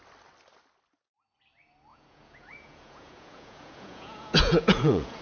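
Outdoor ambience fading in after a second of silence: a steady hiss that grows louder, with a few short rising bird chirps. Near the end comes a brief run of loud vocal sounds falling in pitch.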